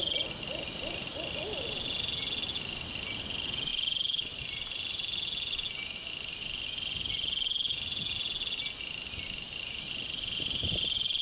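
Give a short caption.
Night-time insects chirping in a repeating pattern.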